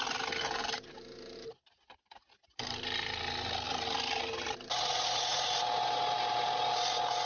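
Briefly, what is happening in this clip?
A power tool with a humming motor cutting and working the edges of a Kydex holster shell, a steady rasp of tool on plastic that stops abruptly a few times.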